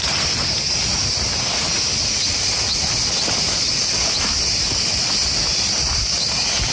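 Steady high-pitched chorus of insects such as crickets, with a few soft footsteps on grass thumping low near the end.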